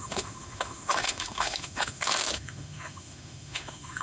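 Water splashing and knocking around a wooden canoe as a fishing net is worked, in a few short sharp splashes with a longer splash about two seconds in. A faint steady high hiss runs underneath.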